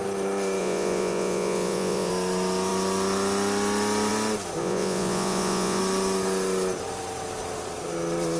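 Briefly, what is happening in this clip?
Honda CBX1000 inline-six running loud through a modified Marving exhaust, its pitch rising and falling slowly with the throttle while riding uphill.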